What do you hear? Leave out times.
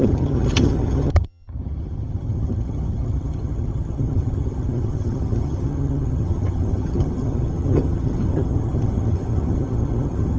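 Steady engine and tyre noise of a vehicle driving on a wet road, heard from inside the cabin, with scattered light clicks.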